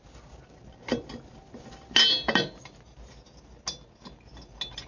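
Sharp metal clinks and taps as an aluminium motorcycle cylinder head and a wrench are handled and set onto the cylinder: a few separate knocks, the loudest about two seconds in, then lighter ticks.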